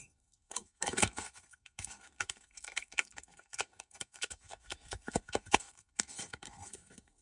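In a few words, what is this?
plastic wrapper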